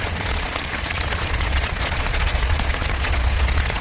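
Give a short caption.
Steady rain falling, a dense patter of drops.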